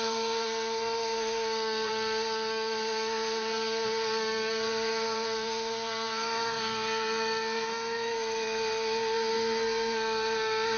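SuperTigre G51 two-stroke glow engine running at high throttle on a test stand, swinging a 10x6 propeller at about 13,400 rpm with a steady, high-pitched note. The engine is still being run in after a rebuild and has not yet been peaked on its needle.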